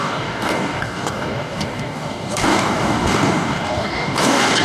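Badminton rally in a large hall: a series of sharp racket strikes on the shuttlecock, the loudest about four and a half seconds in, with sports shoes squeaking briefly on the court just after it.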